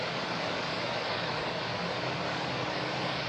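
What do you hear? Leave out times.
Steady rushing noise of jet airliner engines at an airport.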